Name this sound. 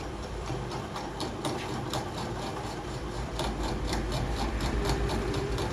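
lathe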